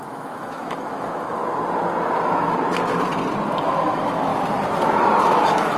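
A passing road vehicle: a rushing noise that builds steadily and peaks about five and a half seconds in, with a few faint clicks over it.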